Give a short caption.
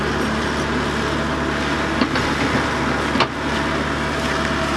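Komatsu PC120 hydraulic excavator's diesel engine running steadily under working load as the machine digs and swings.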